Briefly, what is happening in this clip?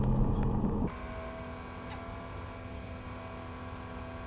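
Lorry engine and road noise heard inside the cab while driving, a steady drone.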